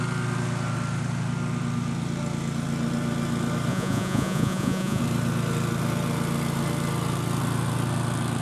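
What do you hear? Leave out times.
Cub Cadet RZT zero-turn mower's Kawasaki engine running steadily as the mower drives up and across a steep hill, its tone shifting slightly a few times. The rebuilt hydrostatic drive is pulling on the slope without whining.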